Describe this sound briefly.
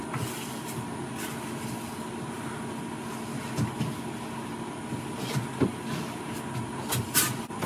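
Steady hum of running shop equipment, with a constant high tone and a lower one under it, and scattered light knocks and handling noises as a finish is wiped onto the ash tabletop with rags.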